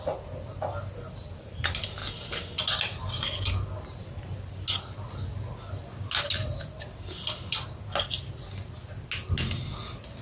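Plastic snap clips of an Asus Z008D smartphone's inner frame clicking and snapping loose as a metal pry tool works around the frame, with scrapes of metal on plastic. The clicks come irregularly, singly and in short clusters.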